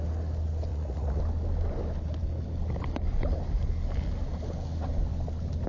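Steady low rumble of wind buffeting the microphone, with a few sharp cracks from the wood fire under the grill, the clearest about halfway through and again near the end.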